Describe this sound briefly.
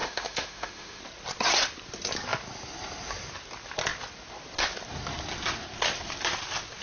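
Baseball card packs being pulled from their cardboard box and torn open: faint tearing and crinkling of the pack wrappers, with scattered sharp clicks and snaps.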